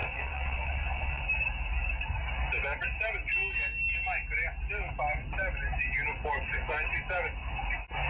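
Guohetec Q900 HF transceiver's speaker receiving single-sideband on the 20-metre band: a steady hiss of band noise with faint, garbled voices of other stations, which get busier about three seconds in.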